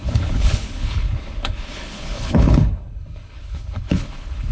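Hinged seat lids on a boat's bow seating being lifted and let down, with two dull knocks, the louder about two and a half seconds in and a lighter one about a second and a half later, amid handling rustle.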